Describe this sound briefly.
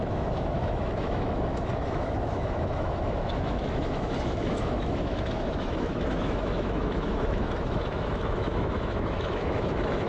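Unpowered gravity kart rolling fast over loose slate gravel: its tyres and metal frame make a steady rumble and rattle, with a few sharp ticks.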